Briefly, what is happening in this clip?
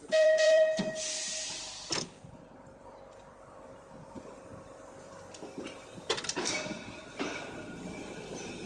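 1934 English Electric open-top tram rolling slowly on rails.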